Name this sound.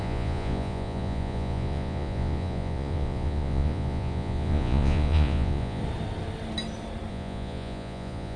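ferry engine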